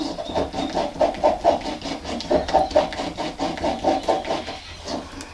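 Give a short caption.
Silicone spatula stirring and scraping wet cement mix in a silicone mixing bowl.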